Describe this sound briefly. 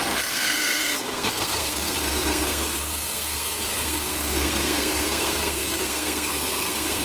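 Belt grinder running with a steel blank pressed against its abrasive belt: a steady rasping grind as the steel is shaped.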